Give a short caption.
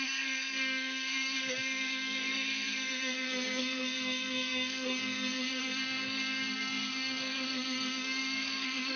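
Black & Decker rotary tool with a soft cloth polishing bit, running at a steady whine while buffing polish into the back of a metal watch case.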